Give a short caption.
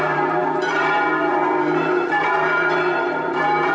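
Five swinging bronze church bells from a six-bell ring in E-flat (all but the fourth) ringing together in a full Italian-style peal rung 'a slancio', the electrically swung bells striking in steady, overlapping succession.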